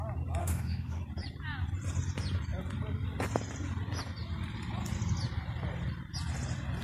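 Birds chirping over and over in short, quick, falling calls, above a steady low rumble.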